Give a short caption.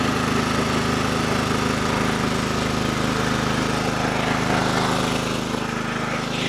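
Small portable generator engines running steadily under a load of halogen work lights, a constant even drone.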